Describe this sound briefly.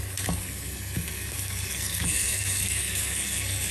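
A wooden spatula knocks and scrapes in a nonstick wok as ginger, garlic, dried chillies and scallion whites stir-fry in oil with a light sizzle, over a steady low hum.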